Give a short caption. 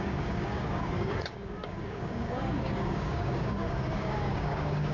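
Boeing 747 cabin noise at the gate: a steady low ventilation hum with indistinct passenger chatter, shifting abruptly a few times.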